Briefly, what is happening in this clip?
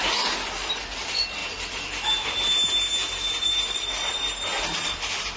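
Freight train wagons rolling past on steel rails.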